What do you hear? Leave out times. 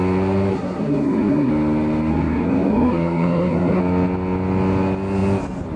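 MZ ETZ 250's single-cylinder two-stroke engine pulling hard under the rider. Its pitch climbs through each gear and drops back at several shifts, with wind rushing past.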